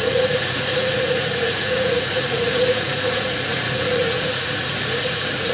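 Hoover front-loading washing machine running a delicate cycle: a motor hum that wavers and swells at a fairly even pace over a steady hiss.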